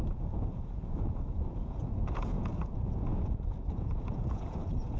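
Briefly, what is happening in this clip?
Wind buffeting the microphone over the rattle and clatter of a 2015 Giant Trance full-suspension mountain bike descending a rough dirt trail, its tyres rolling on dirt.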